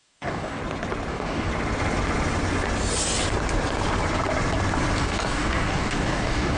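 After a moment of silence, a car's engine and tyre rolling slowly over a row of plastic toy fruits, with scattered cracks and snaps as the plastic is crushed, a brief hiss a little past two and a half seconds in, and the sharpest snap about four and a half seconds in.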